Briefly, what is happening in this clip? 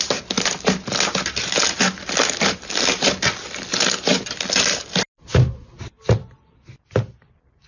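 Slime worked by hand, crackling and popping as it is poked, pressed and pulled apart.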